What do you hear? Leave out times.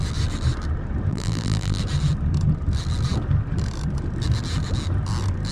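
Outboard motor running steadily as a small boat trolls, with a low rumble and hiss that comes and goes.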